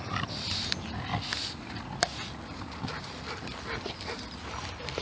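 Dogs playing rough: faint scuffling with scattered sharp clicks.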